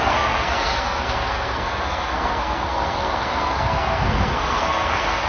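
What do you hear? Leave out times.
Street traffic.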